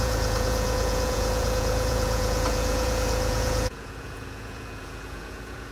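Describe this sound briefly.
Fire engine running steadily, a constant hum with a steady whine in it. The sound drops, jumps back up and drops again in sudden steps.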